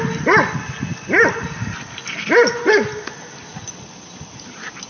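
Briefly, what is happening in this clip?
A dog barking repeatedly, about ten loud barks in quick succession.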